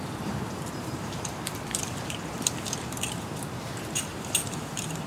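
Light, irregular clinks and clicks of climbing hardware on an arborist's harness as he handles his rope and moves, over a steady low outdoor background hum.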